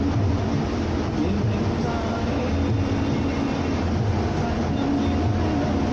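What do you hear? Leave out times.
Steady engine and road noise inside a moving bus cabin, with a voice carrying on over it.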